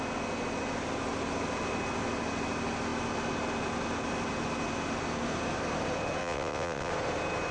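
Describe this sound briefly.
Steady drone of running machinery, with a thin high whine and a broad hiss over it, unchanging throughout.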